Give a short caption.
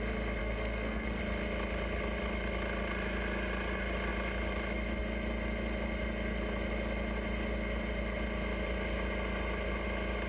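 Motorcycle engine of a sidecar outfit running steadily under way at road speed.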